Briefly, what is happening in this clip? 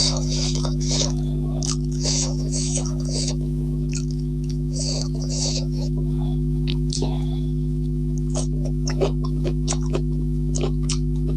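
Close-up chewing and crunching of rice and pickled Chinese cabbage, with a metal spoon clicking against the plate now and then, over a steady low hum.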